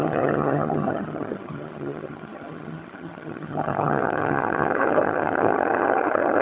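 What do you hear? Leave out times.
Scuba diver's exhaled bubbles bubbling and crackling from the regulator, heard underwater through the camera housing, in bursts.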